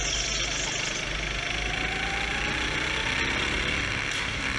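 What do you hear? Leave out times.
Go-kart engine revving up and down repeatedly as the kart accelerates out of corners and lifts off into them, with several brief high hissing bursts over it.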